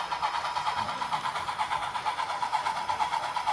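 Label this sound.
model train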